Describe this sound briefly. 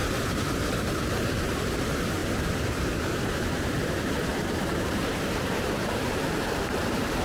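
Fast mountain stream running over boulders and rapids: a steady, even rush of water.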